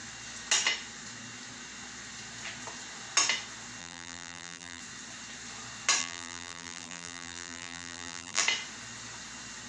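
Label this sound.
cooking utensil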